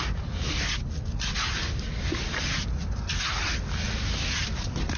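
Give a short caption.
A hand scraping and scooping dry sand out of a narrow hole, digging down to a large razor clam: a run of repeated scratchy rustles, with a steady low rumble underneath.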